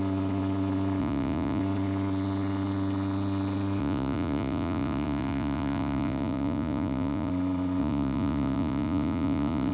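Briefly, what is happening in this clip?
Superfogger KB 150 thermal fogging machine's pulse-jet engine running with a loud, steady buzzing drone.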